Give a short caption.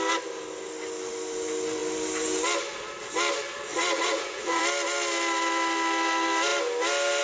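Dollywood Express narrow-gauge steam locomotive's whistle blown long and loud, a chord of several notes held for most of the time and broken off briefly a few times, over a hiss of steam.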